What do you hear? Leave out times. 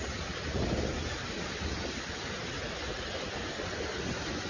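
Steady rushing noise of a tropical cyclone's storm: heavy rain and wind, with floodwater running across the road, and a low rumble underneath, swelling slightly a few times.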